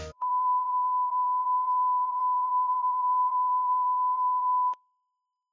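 A single steady test-card beep, the pure tone played over a 'please stand by' colour-bar screen. It starts suddenly, holds unchanged for about four and a half seconds, and cuts off abruptly.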